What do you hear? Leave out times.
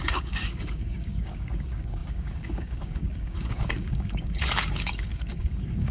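A hand splashing and sloshing in shallow puddle water a couple of times while feeling for a fish, over a steady low rumble.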